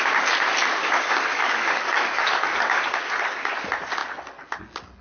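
Audience applauding, the clapping dying away about three and a half seconds in, followed by a short low thump near the end.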